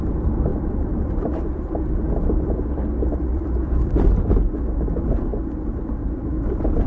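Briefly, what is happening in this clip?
Car driving: a steady low engine and road rumble.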